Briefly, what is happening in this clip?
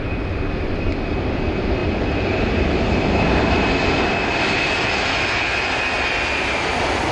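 Boeing 747-400's four turbofan engines at takeoff thrust during the takeoff roll.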